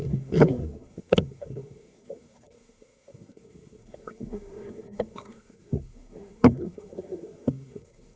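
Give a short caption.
Muffled underwater noise picked up through a camera housing as a diver handles a freshly speared pike: a low rumble of water movement with scattered sharp clicks and knocks.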